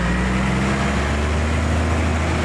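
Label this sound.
truck engine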